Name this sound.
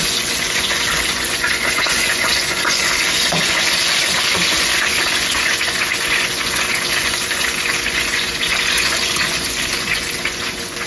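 frying fish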